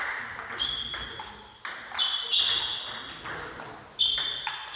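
Table tennis rally: the ball clicking off the bats and bouncing on the table, sharp ticks with a short ring each, coming at uneven gaps of about half a second.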